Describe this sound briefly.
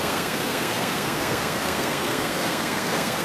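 Steady rushing water: an even, unbroken hiss that holds the same level throughout.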